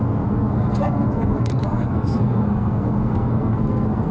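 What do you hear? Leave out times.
Steady road and engine noise inside a moving car's cabin at highway speed, with a few faint clicks.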